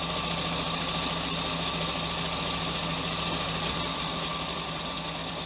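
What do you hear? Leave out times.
Rolls-Royce B6 4.2-litre straight-six engine of a 1953 Daimler Ferret armoured car running steadily at idle. It is running rich after years in storage, with perished carburettor diaphragms letting petrol pool into the manifold.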